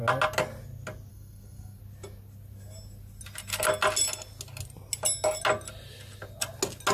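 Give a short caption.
Steel roller chain rattling and clinking against a sprocket as it is worked by hand onto a go-kart clutch sprocket.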